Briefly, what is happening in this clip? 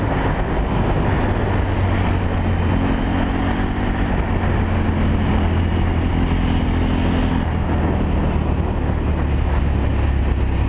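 Motorcycle engine running under way, its pitch rising several times as the bike accelerates through the bends and dropping back in between, over a steady rush of wind and road noise.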